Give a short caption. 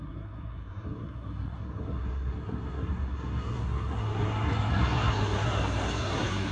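Freight train passing at speed.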